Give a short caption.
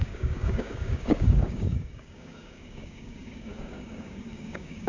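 Mountain bike rolling over a dirt singletrack: wind rushing on the microphone and tyre rumble.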